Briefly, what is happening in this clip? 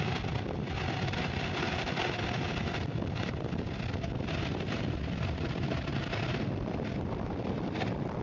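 Steady wind rush over the microphone, mixed with the rolling noise of a mountainboard's pneumatic tyres on asphalt at speed.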